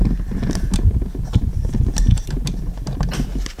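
Handling noise from a camera being fiddled with at close range: a low rumble with irregular taps, clicks and knocks. It stops abruptly at the end.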